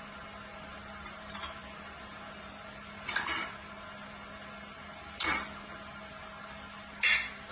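A spoon clinking against a metal muffin tin as filling is spooned into its cups: a few sharp clinks every two seconds or so, with a quick pair near the end, over a faint steady hum.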